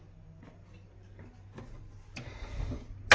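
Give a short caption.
Interior door being handled.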